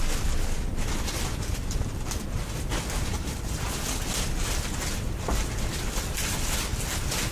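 Clear plastic shipping bag crinkling and rustling as hands pull it open, with a few sharper crackles in the second half.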